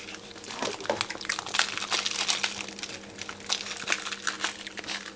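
Plastic packaging crinkling and crackling in irregular small bursts as a newly unboxed transformer and its leads are handled, over a faint steady hum.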